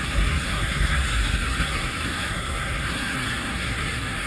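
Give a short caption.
Snowboard sliding over groomed snow, a steady scraping hiss, with wind buffeting the camera microphone in low rumbling gusts.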